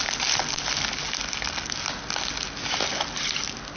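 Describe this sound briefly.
Plastic bubble-wrap pouch and a clear plastic bag being handled and opened, crinkling and crackling in spells with short lulls between them.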